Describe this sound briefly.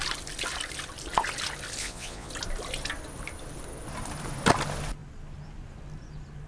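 Ribs squeezed and rubbed by hand in a bowl of turmeric-and-salt water.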